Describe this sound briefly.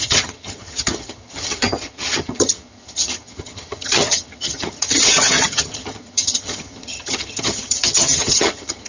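Rapid, irregular scraping and clicking of a knife and metal shears working the tough skin of a triggerfish on a plastic cutting board.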